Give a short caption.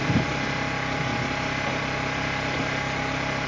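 Portable generator running with a steady engine drone.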